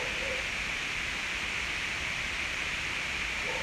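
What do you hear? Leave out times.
Steady background hiss, strongest in the upper-middle range.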